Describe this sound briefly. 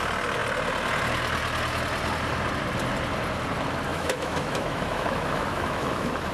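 City street traffic: cars and a van driving past, with car horns honking.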